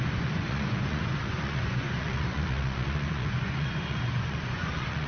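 Steady low background rumble with a hiss above it, unchanging throughout and with no distinct events.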